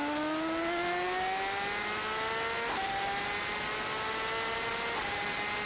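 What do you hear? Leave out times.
2016 BMW S1000RR's inline-four engine accelerating hard, its pitch climbing steadily.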